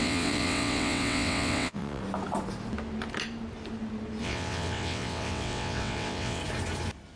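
Steady rushing hiss from an electric pressure rice cooker, with a few sharp clicks about two and a half seconds in as a hand handles the cooker. The noise drops away to a low background near the end.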